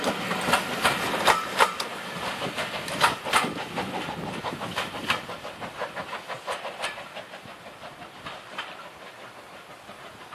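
Passenger coaches of a steam-hauled train rolling past, their wheels clicking over the rail joints in a quick irregular clatter that fades away as the train draws off down the line.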